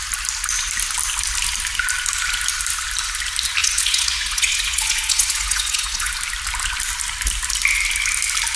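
Water dripping steadily, many small drops landing in quick succession, some ringing with short high plinks.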